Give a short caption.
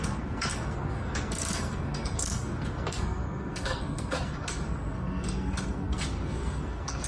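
Hand torque wrench ratcheting in irregular short clicks as the 10 mm-head M8 bolts along the top of an LS cylinder head are tightened to 22 foot-pounds.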